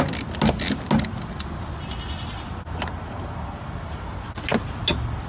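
A few sharp plastic and metal clicks and knocks from hands unhooking the seatbelt at the side of a pickup truck's seat: a quick run of clicks at the start and two more a little past the middle. The sound cuts out suddenly near the end.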